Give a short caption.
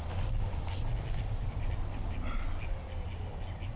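Crickets chirring steadily and high-pitched.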